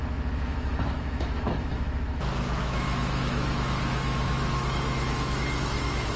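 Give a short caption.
Wood-Mizer LT15 Wide portable band sawmill, its engine running steadily.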